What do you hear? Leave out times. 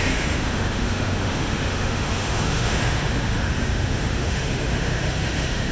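City street traffic.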